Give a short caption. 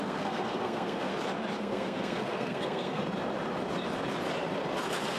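London Underground Northern line train (1995 Stock) running at speed through a deep-level tube tunnel, heard from inside the carriage: a loud, steady running noise of wheels on rail, with faint clicks over the track.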